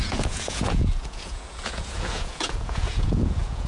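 A large sports holdall of footballs being lifted and set down in a hatchback's boot: rustling fabric, a few irregular knocks and footsteps, with rumbling handling noise on the microphone.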